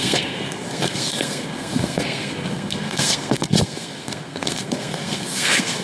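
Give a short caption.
Paperback book pages being turned and handled, with paper rustles and irregular clicks and knocks from hands and the handheld phone moving.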